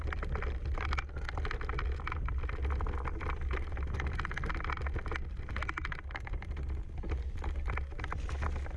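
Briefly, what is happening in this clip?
Mountain bike riding fast over a rough forest trail: a heavy, steady wind rumble on the microphone, with dense, irregular rattling and crunching from the tyres and the jolted camera mount.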